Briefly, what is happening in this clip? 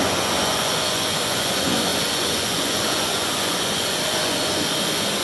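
Steady whirring rush of an electric fan.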